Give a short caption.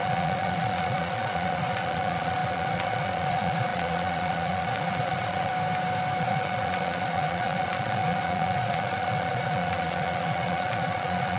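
TIG welding with an inverter welder: a steady whining hum with one constant high tone over a low noise.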